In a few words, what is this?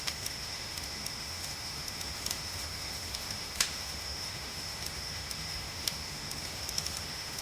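campfire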